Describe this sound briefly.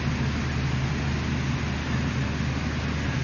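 Steam-hauled train running: a steady low rumble under a continuous rushing hiss, with no breaks or distinct beats.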